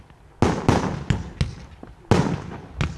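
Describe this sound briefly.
Fireworks: a dense chorus of whistling fireworks over crackling.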